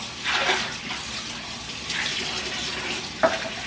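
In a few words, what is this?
water tap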